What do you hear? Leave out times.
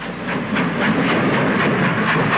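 Steam locomotive passing close at speed.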